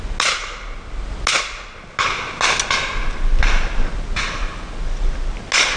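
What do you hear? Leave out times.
Shotguns firing at driven duck: about a dozen shots at irregular intervals, some close and loud, others fainter and further off, each with a short echo.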